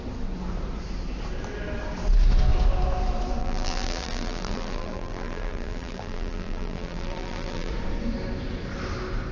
luxembourg, cathedral notre dame
Inside the cathedral Notre Dame. The sound of monk singing and steps of visitors and banging of the doors.
international city scapes - topographic field recordings and social ambiences
17 November 2011, 13:53